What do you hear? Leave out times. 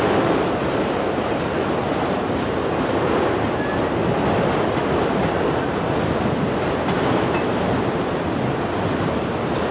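Freight train of enclosed autorack cars rolling past on the near track.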